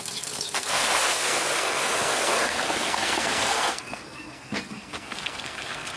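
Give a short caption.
Water running and splashing steadily.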